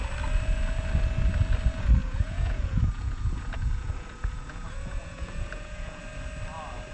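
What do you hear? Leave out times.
Small electric motor and propeller whining, its pitch rising and falling with throttle changes.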